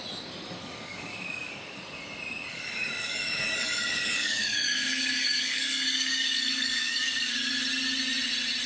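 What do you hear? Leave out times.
SNCF TER AGC bi-mode multiple unit of the B 81500 series pulling into a station stop.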